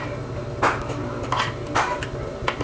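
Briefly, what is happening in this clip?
A metal spoon clinking and scraping against a bowl during eating: scattered short clicks at irregular intervals, over a steady low hum.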